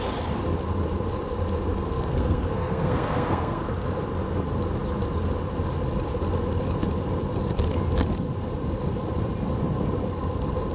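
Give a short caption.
Wind buffeting the microphone of a camera mounted on a moving road bicycle, a steady low rumble with road noise.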